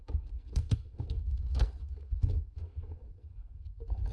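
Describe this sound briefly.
Irregular plastic clicking, knocking and rattling as a Ford Focus EVAP purge valve is worked and pulled loose from its rubber mounting grommet among the engine-bay hoses. A low rumble of handling noise runs underneath.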